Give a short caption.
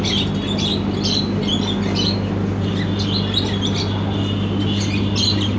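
Many small caged birds chirping busily, their short calls overlapping continuously, over a steady low hum.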